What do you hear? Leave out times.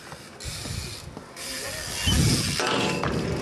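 BMX rider and bike crashing onto concrete.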